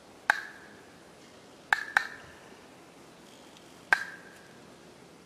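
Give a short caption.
Wild turkey yelping: three runs of about ten quick, evenly spaced yelps, with a few single sharp notes between them.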